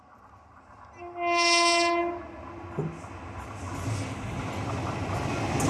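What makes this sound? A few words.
train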